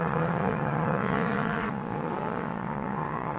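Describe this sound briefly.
Several cars' engines and exhausts sounding as the cars come through a pair of circuit corners one after another at track-day pace. The engine pitch falls and rises again as they lift off and accelerate, with more than one car heard at once.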